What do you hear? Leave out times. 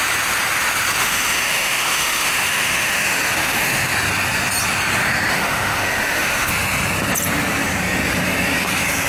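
Hose spray nozzle hissing steadily as it sprays a fine mist of water.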